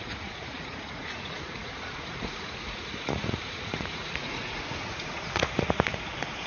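Steady rush of a fast-flowing river, with a few short sharp clicks and rustles around the middle.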